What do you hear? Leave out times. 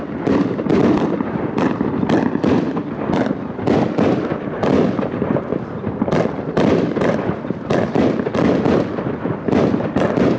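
Tosch Pyro 59 firework battery, a 25-shot cake, firing.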